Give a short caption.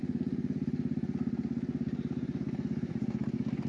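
Small engine of a ride-on miniature train running steadily as it pulls the riding cars, with a rapid, even exhaust pulse.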